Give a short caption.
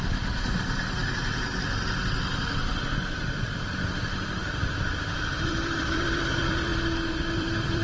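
Small outboard motor running steadily at low speed, pushing an inflatable boat through the water, with the splash and rush of water along the hull.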